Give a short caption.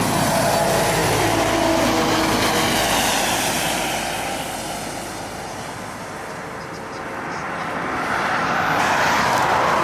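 Heavy articulated trucks, among them a Scania car transporter and a Volvo FH tanker, climbing a long uphill grade under load and passing one after another. Each diesel engine and its tyres swell up and fall away, the engine note dropping in pitch as the truck goes by.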